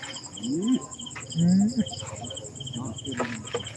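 Crickets chirping at night in fast, evenly repeated pulse trains, with a few short low calls that rise in pitch; the loudest comes about one and a half seconds in.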